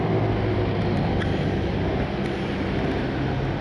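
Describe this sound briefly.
Steady city traffic noise, with the low hum of a vehicle engine running close by.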